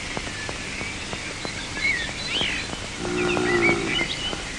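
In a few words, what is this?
bear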